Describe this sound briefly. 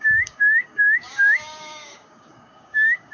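Javan myna (jalak kabo) calling in its cage: a few sharp clicks.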